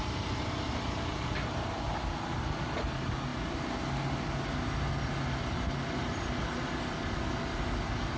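A vehicle engine idling steadily, a low even hum with no changes.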